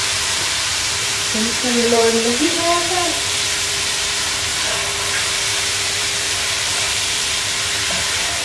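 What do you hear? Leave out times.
Raw chicken strips frying in hot oil in a wok.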